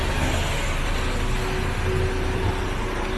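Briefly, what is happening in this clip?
Street traffic.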